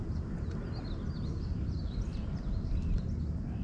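Small birds chirping and twittering many times over a steady low rumble of wind.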